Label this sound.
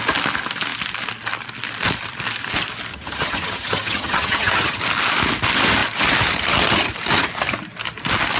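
bubble wrap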